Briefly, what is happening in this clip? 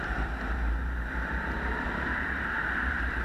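A go-kart engine running steadily as the kart laps, with wind on the microphone and the level briefly dipping a few times.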